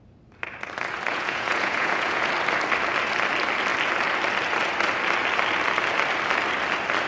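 Audience applauding: after a brief hush, the clapping breaks out suddenly about half a second in and then holds steady.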